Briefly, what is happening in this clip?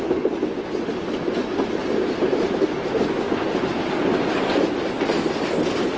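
Freight wagons of a steam-hauled goods train rolling steadily past, with a continuous rumble and the clickety-clack of wheels over rail joints.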